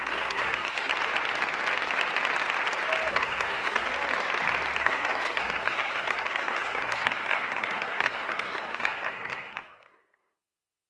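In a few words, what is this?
applause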